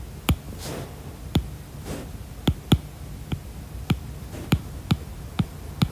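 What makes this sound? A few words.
stylus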